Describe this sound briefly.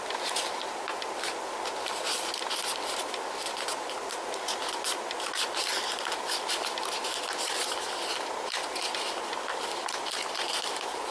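Double-sided origami paper being folded and creased by hand: soft rustling with frequent small crackles and sharp clicks as the folds are pressed flat.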